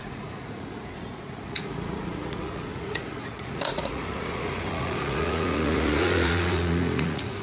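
An engine running nearby, growing louder over several seconds and easing off near the end, with a few sharp clicks and knocks.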